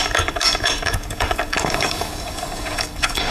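Small screw of a mounting bracket being turned by hand into the plastic body of a studio flash, giving a run of sharp clicks at about four a second that fade out about halfway through.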